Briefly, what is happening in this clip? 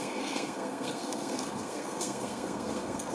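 Mouth-eating sounds of rice and curry being chewed, with small wet clicks, over a steady background hiss and faint hum.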